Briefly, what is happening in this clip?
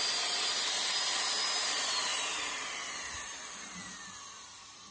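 Electric power tool spinning a buffing pad at steady speed with a high whine.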